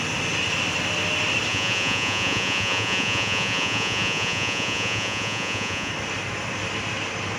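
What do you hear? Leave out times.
Metal lathe running with a bike wheel chucked in it, the cutting tool turning the hub and giving a steady high-pitched cutting whine over the machine noise.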